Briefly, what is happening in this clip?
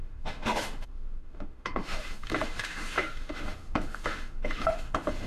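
Wooden spatula stirring and scraping whole spices (cumin and coriander seeds, dried red chillies) being roasted in a nonstick kadai.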